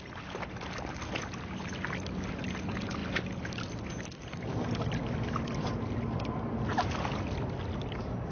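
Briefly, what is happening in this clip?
A small papillon dog wading through a shallow rain puddle, the water sloshing and splashing around its legs.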